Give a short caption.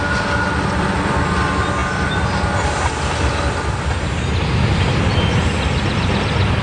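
A train passing close by: a steady, heavy rumble of wheels on rails that lasts throughout.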